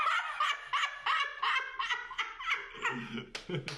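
A woman and a man laughing hard together in quick, pulsing bursts, the higher laugh first and a lower one joining about three seconds in, with a couple of sharp hand claps near the end.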